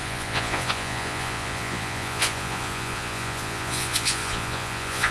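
A beagle gnawing a knotted chew bone: irregular sharp clicks and cracks of teeth on the bone, the loudest near the end, over a steady low hum.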